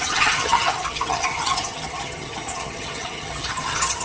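Water running and splashing in uneven spurts, as the second four cups of water for the chicken broth are measured out.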